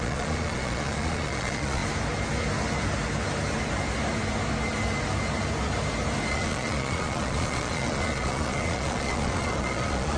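Steady drone of factory machinery, a low hum under an even noise with a faint high whine.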